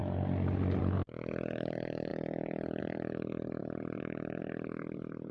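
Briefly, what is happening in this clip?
A motor vehicle's engine running close by, steady in pitch.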